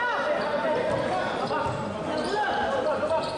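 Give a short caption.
Basketball game in a gym: many voices of players and spectators calling and shouting throughout, with a basketball bouncing on the court.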